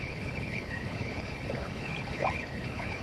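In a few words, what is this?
water lapping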